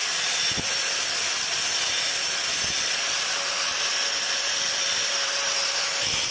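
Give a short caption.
Angle grinder with a cutting disc running and cutting into the steel exhaust silencer of a Royal Enfield Bullet.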